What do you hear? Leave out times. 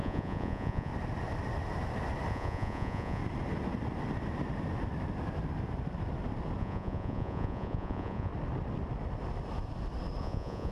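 Airflow rushing over the microphone of a camera mounted on a flying hang glider's wing: a loud, steady rush of wind buffeting.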